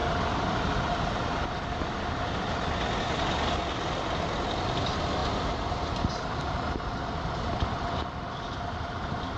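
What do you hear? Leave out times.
Steady engine noise with a constant drone throughout.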